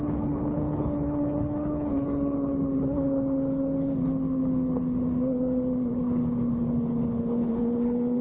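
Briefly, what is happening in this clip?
Yamaha R6 inline-four engine running hard at high revs.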